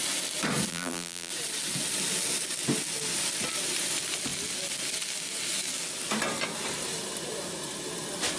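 Ptarmigan meat frying in oil in two pans on a camp stove burner set a little high, with a steady sizzle. A few short clinks of metal cookware break through, about half a second in, around the middle and near the end.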